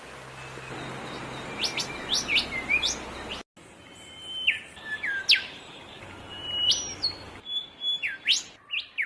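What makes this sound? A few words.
songbird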